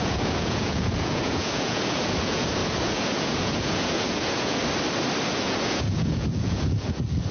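Steady rush of a big whitewater rapid. From about five and a half seconds in, wind buffets the microphone.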